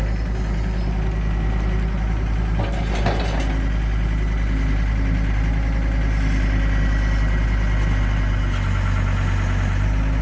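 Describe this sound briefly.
Skid steer loader's diesel engine running steadily under hydraulic work.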